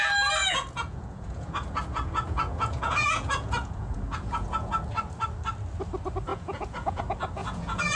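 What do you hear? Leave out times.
Backyard hens clucking in repeated quick runs of notes.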